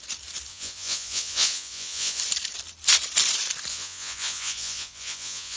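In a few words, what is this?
leaf rustling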